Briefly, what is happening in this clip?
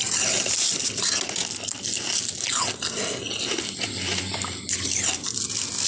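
A fluffy, snow-like block of ice being bitten and chewed close to the microphone, giving many quick crisp crunches one after another.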